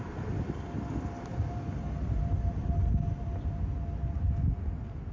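Outdoor street noise: an uneven low rumble of wind on the microphone. A faint steady high tone comes in about half a second in and holds for about four seconds.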